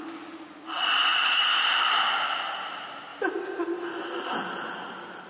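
A person's heavy breathy vocal sounds: a low held moan, then a long loud breathy exhale about a second in that slowly fades, and another short low moan about three and a half seconds in.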